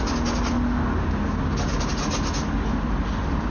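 A paintbrush laying acrylic paint onto a paper sheet: a faint run of short, repeated brush strokes.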